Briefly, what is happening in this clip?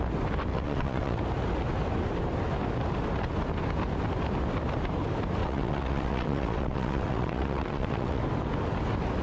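Steady road and wind noise from a car driving at expressway speed, a low, even rush with wind buffeting the microphone.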